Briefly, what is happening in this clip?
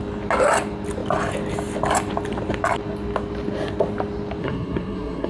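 Metal spoon clinking and scraping against a ceramic plate, a few separate strokes, between mouthfuls of chewing.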